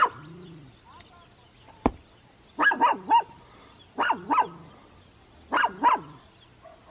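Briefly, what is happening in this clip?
Small dog barking repeatedly and agitatedly at the person, worked up enough to want to bite.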